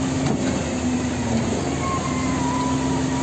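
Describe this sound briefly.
Truck-mounted concrete pump running while it pumps concrete from its hopper.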